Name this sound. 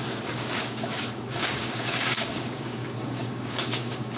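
bubble wrap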